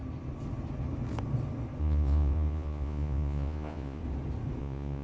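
Toshiba passenger elevator car travelling upward: a steady low rumble of the ride, swelling louder about two seconds in. A light click about a second in.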